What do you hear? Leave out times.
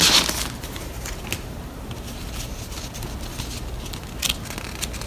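Clear plastic packaging crinkling and rustling as it is handled, with softer paper rustles as a stack of paper play-money bills is shuffled.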